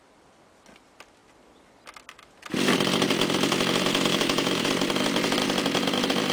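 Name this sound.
model engine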